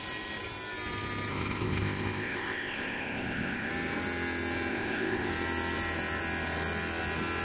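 Handheld angle grinder with a cutting disc running: a loud, steady motor whine over hiss, its pitch easing down slightly a second or two in and then holding.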